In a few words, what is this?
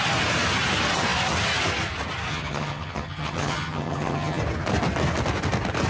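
wind noise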